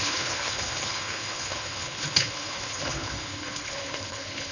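Chopped onions sizzling in hot olive oil in a stainless steel pot while being stirred with a wooden spatula. One sharp tap stands out about halfway through.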